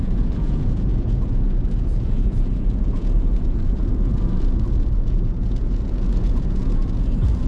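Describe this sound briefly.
Steady low rumble of a moving car heard from inside the cabin: engine and tyres on a wet road.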